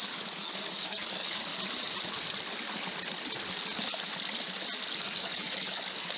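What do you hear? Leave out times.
Shallow stream water rushing and splashing as someone wades through it in wellies.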